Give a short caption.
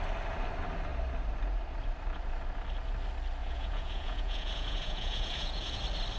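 Steady wind and road rumble from a follow car driving down a mountain road close behind downhill skateboards.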